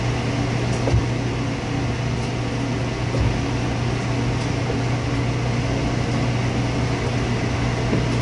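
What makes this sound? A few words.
knife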